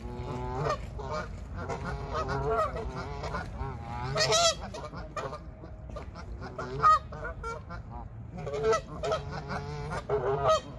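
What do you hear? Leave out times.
Canada geese honking, many short calls repeated and overlapping throughout.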